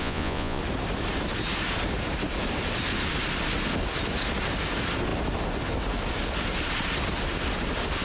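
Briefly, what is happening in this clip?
Passenger train running at speed: a steady rumble with the wheels clicking over the rail joints.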